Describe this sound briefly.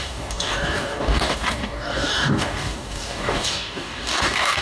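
Close-up eating sounds: scattered mouth clicks and chewing of fried chicken tenders and fries.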